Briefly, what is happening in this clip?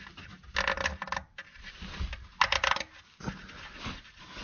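Metal drain plug being threaded by hand into a Ford Fusion Sport's oil pan.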